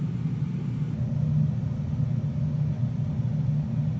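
Steady low rumble of a running vehicle, cutting off suddenly near the end.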